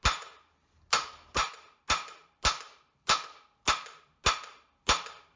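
Ball-peen hammer striking the steel yoke of a Jeep Cherokee driveshaft set over bench-vise jaws: about eleven sharp metallic blows, nearly two a second, each with a short ring. The blows are driving a stuck U-joint bearing cap up out of the yoke, and the cap is still tight and not moving.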